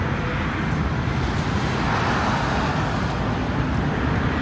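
Road traffic noise, with a car passing that swells about two seconds in and then eases off.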